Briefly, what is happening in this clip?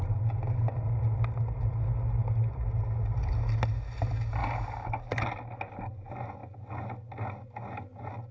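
Wind buffeting a handlebar-mounted GoPro's housing, with the rumble and scattered rattles of a bicycle rolling over pavement.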